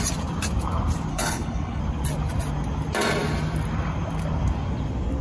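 Thin titanium wood-stove parts being handled: light metallic clicks and rattles, then one sharp, ringing metal clank a little over two and a half seconds in as the pipe collar is set into the stove top.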